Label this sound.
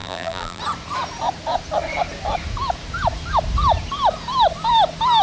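puppy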